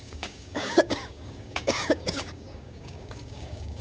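A person coughing twice, a short sharp burst about a second in and another about a second later.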